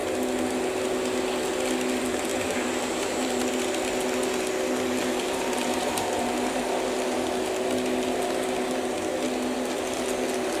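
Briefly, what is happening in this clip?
HO-gauge model train running at a constant speed around the layout: a steady mechanical hum made of a few unchanging tones.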